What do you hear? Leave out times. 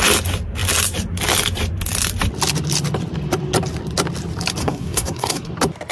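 Slime being pressed, stretched and kneaded by hand, giving many sharp crackling clicks and pops as trapped air breaks through. The crackles come in dense runs.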